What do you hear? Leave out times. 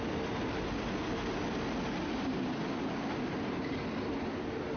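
Empty CSX autorack freight cars rolling past at close range.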